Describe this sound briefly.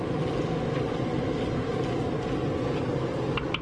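High-pressure propane burner under a crawfish-boil pot running with a steady roar.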